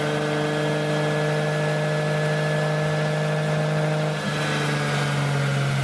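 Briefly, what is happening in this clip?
Highly tuned Nissan 200SX drift car's engine running hard under load on a chassis dynamometer, its pitch climbing slowly and steadily through a power run.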